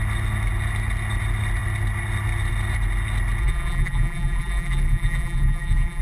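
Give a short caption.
2017 Polaris RZR Turbo side-by-side's engine running loud and steady under way.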